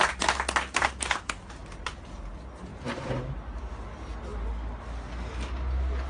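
A small crowd clapping, dying away about one and a half seconds in, then people murmuring and shifting about over a steady low rumble.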